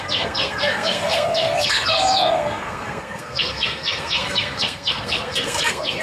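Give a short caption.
A bird calling.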